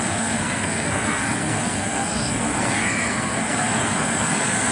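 Diesel locomotive approaching slowly with its train, a steady distant engine drone over a steady high-pitched hiss, growing slightly louder in the second half.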